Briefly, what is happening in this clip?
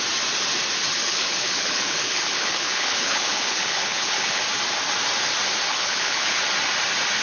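8000 W laser cutter cutting 16 mm brass plate: a steady, even hiss from the cutting head as the beam and gas jet work through the metal.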